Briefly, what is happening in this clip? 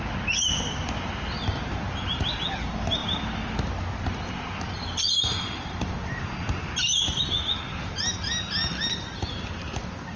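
Birds calling outdoors.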